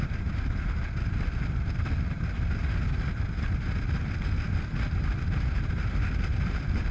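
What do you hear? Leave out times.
Steady wind rush on the microphone over the running engine and road noise of a Honda NC700X parallel-twin motorcycle cruising at an even speed.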